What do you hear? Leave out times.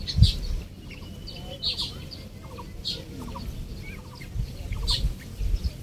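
Water trickling and splashing as a cast net is lifted and worked through shallow floodwater, with many small crackling splashes.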